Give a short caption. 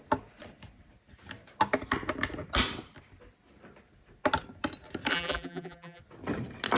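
Irregular clicks and clatter of a flashlight being handled while its batteries are changed, with a few sharper plastic clacks spread through.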